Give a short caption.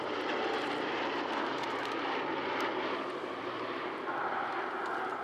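Boeing B-17G Flying Fortress in flight.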